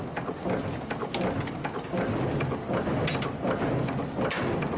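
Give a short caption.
Mechanical forging press in an axe forge pounding hot steel between its dies, a dense, loud clatter of rapid metal blows.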